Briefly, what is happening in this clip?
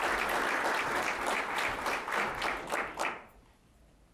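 Audience applauding.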